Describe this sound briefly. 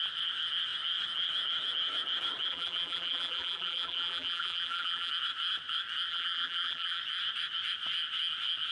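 Dense breeding chorus of many frogs in a flooded rice paddy, males calling to attract mates.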